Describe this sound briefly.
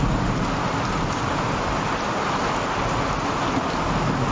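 Heavy thunderstorm rain pouring steadily.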